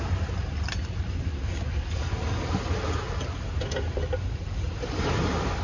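Steady low rumble of wind and surf by the shore, with a few light metal clicks about a second apart as a wire lantern hanger is handled and set into the corner of a metal lunch box.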